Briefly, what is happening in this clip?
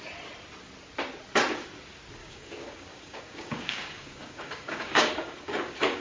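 Sharp plastic clicks and knocks of a Harley-Davidson Sport Glide's detachable fairing being unlatched and worked loose from its mounts by hand. The knocks come one at a time with gaps between them.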